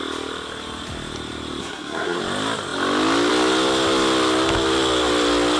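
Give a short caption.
Enduro dirt bike engine running at moderate revs.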